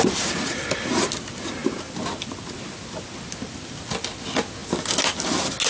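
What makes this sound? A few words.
box cutting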